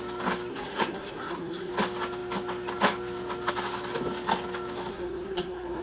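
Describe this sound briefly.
AMZCHEF slow horizontal masticating juicer running steadily, its motor humming while the auger crushes carrots with irregular cracks and snaps.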